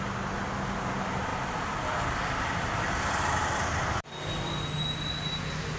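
Steady rumble and hiss of passing road traffic, with a low hum, dropping out for an instant about three and a half seconds in.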